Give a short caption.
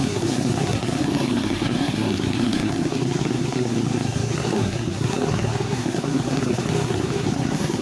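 Freshly rebuilt Yamaha Vega ZR four-stroke engine, bored up to about 160 cc, running just after start-up through a prototype silent-type aftermarket exhaust. It is mostly idling, with a couple of brief revs.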